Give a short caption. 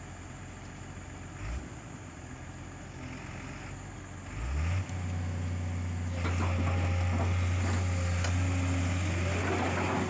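JCB tracked excavator's diesel engine idling.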